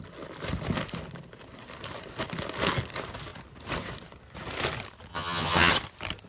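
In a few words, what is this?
plastic bag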